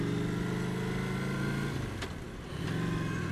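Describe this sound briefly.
Cruiser motorcycle engine pulling away and accelerating, its pitch rising.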